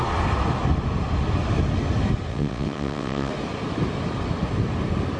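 Jet engines of a Garuda Indonesia Boeing 737 at taxi power as it turns on the runway and moves away: a steady low rumble, with wind buffeting the microphone, easing slightly near the end.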